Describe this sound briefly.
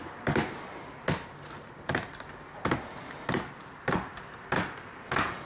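Scissors snipping through gutter guard mesh, cutting it into strips.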